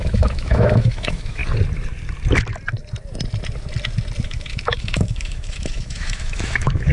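Underwater sound heard through an action camera's housing: a muffled rush of water with scattered clicks and knocks.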